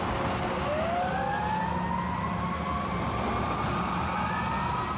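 Fire truck siren starting low about a second in and climbing slowly in one long rising wail, over the steady sound of passing road traffic.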